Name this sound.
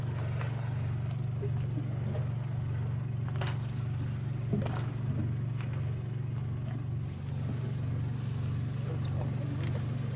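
boat engine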